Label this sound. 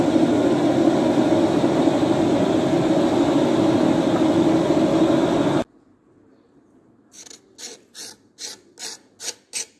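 blade scraping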